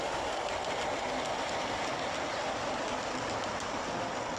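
A 16mm-scale live-steam model double Fairlie locomotive running with its coaches on a garden railway: a steady hiss with scattered sharp clicks from the wheels on the track, growing slightly fainter as the train moves away.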